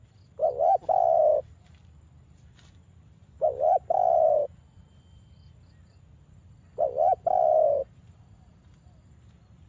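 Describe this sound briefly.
Spotted dove cooing.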